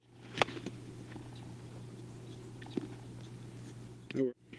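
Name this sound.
baseball bat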